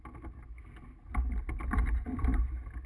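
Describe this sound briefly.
Tripp 37 sailboat under way under sail: a gusty low rumble of wind on the microphone with the noise of the boat moving through the water, broken by a few sharp knocks.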